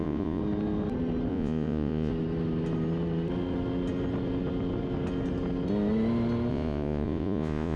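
Turbocharged Yamaha YXZ1000R side-by-side's three-cylinder engine running steadily along a dirt trail, heard from inside the cab. Its pitch holds and then steps up or down a few times, with a sharp rise about five and a half seconds in and a drop about a second later.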